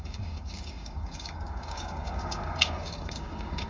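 Light scattered clicks and small rattles, like small objects being handled, over a steady low rumble inside a van cab, with one sharper click near the end.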